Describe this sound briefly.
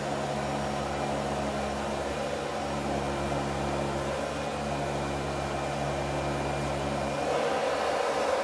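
Dyson vacuum cleaner running with a steady motor hum as its cleaner head moves over carpet.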